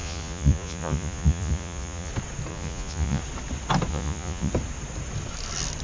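Scattered soft low thumps over a faint steady hum: movement knocking against the hull of a small fishing boat.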